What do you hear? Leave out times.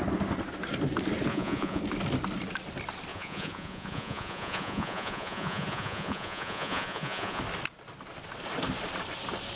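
Severe thunderstorm of the kind that spawns a tornado: rain and wind blowing on the camcorder microphone, with a low rumbling.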